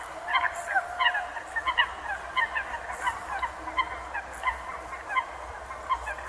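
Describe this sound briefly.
A large flock of water birds calling all at once: a dense, continuous chatter of short, overlapping calls. A few sharper, higher notes stand out in the later part.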